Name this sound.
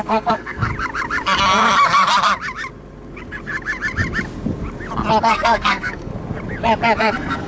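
goose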